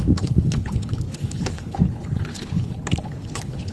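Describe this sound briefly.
Wind buffeting the microphone and water slapping against the hull of a small outrigger fishing boat, with scattered sharp knocks and clicks.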